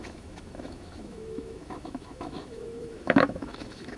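Racing pigeons cooing softly, low and repeated, with one brief, louder sharp sound about three seconds in.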